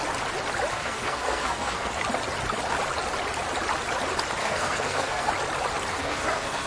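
Steady rush of water, an even noisy hiss with faint crackling through it.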